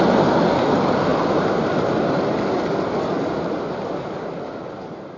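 An OO gauge model freight train of tank wagons rolling over the track, a steady rumbling noise mixed with the background noise of an exhibition hall. It fades out over the last few seconds to silence.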